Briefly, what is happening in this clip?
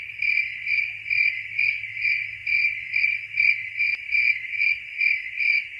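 Cricket chirping.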